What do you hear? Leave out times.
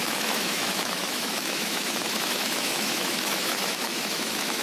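Steady rain falling, an even hiss that holds without breaks or changes.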